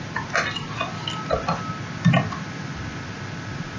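A few faint, scattered computer keyboard keystrokes over near silence.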